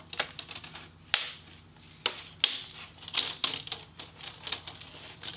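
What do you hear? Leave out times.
Plastic front bezel of an HP Pavilion 17 laptop display being prised off by hand: a long run of sharp clicks and snaps as its clips pop free, with a few longer scrapes of plastic on plastic.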